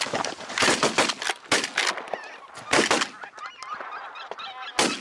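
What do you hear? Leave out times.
A flock of geese honking, many overlapping calls throughout.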